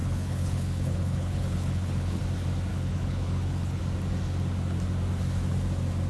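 Steady low background hum, even throughout, with no distinct events over it.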